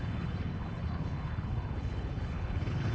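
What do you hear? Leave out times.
Street traffic running steadily, with a few short horn beeps.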